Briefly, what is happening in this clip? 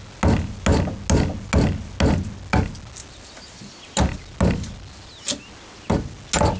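Side axe hewing a wooden scythe-snath grip on a wooden sawhorse.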